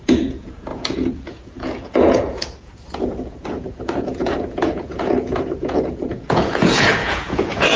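Light rustling and small knocks of a fabric door storage bag being handled and fitted against a UTV's hard plastic door panel, with a sharper knock about two seconds in and a louder burst of handling near the end.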